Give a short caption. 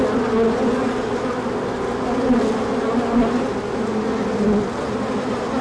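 Honey bees buzzing in large numbers close by: a loud, steady hum whose pitch wavers constantly.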